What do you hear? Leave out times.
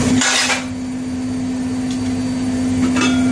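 Water splashed into a hot aluminium kadai of frying carrot and onion masala hisses loudly.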